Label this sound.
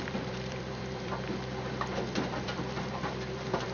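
engine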